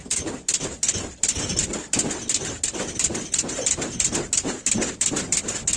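A rapid, fairly even series of short sharp clicks or taps, about four a second.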